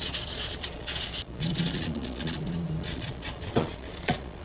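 Kitchen knife scraping and shaving the skin off a Chinese yam (nagaimo), a run of short rasping strokes, with two light clicks near the end.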